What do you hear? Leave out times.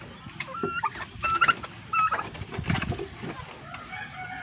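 Backyard chickens clucking and calling as they crowd in to feed.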